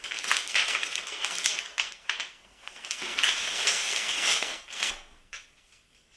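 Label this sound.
packaging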